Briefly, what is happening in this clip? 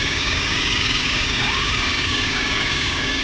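Radio-controlled scale crawler's electric motor and gearbox whining steadily as it drives over rough dirt, heard from on board, with the pitch rising briefly a few times as the throttle opens.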